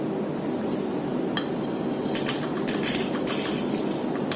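Dry rice grains poured from a small glass into plastic bottle caps, landing in short rattling trickles with pauses between. The caps are being filled to make a homemade bottle-cap castanet rattle.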